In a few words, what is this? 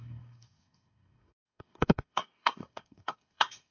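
knife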